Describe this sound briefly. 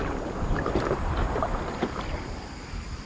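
A paddle dipping and splashing in shallow river water.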